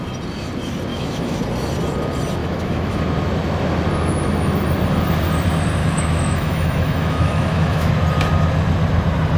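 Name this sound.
excavator engine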